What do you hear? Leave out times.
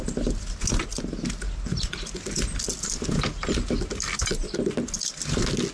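Eurasian blue tits pecking at seed-and-fat balls and hopping on a ceramic plate: a rapid, irregular run of taps and clicks.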